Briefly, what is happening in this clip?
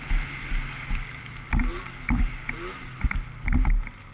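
Snowmobile engine revving up and down as the sled runs through deep powder, with many sharp knocks and thumps from the machine bouncing, and wind on the microphone.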